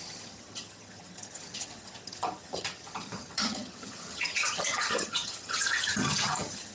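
Soft wet dabbing and rubbing of liquid hide-and-bone glue being worked into splintered wood, with scattered small clicks. It is busiest in the middle, from about four to six and a half seconds in.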